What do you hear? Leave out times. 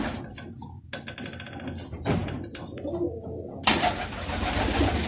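Domestic pigeons cooing continuously.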